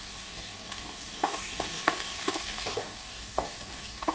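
A spoon clinks against a steel bowl about seven times as cooked dal is scraped out into a pan. Under it, the tomato-and-spice masala sizzles steadily in the oil.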